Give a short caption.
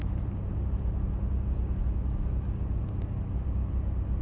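Steady road noise and engine drone inside a car at highway speed.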